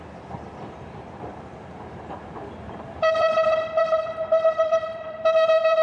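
Horn of BB 64047, a BB 63500-series diesel locomotive, sounding a single steady high note in two blasts: the first starts about two and a half seconds in and lasts about two seconds, the second follows after a brief break.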